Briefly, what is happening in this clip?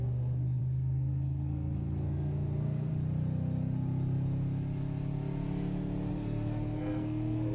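Ford Mustang GT's V8 pulling hard under heavy throttle, heard from inside the cabin.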